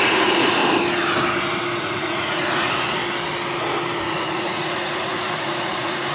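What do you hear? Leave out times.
Hot air rework station blowing a strong jet of air at 80% airflow: a steady hiss with a faint hum.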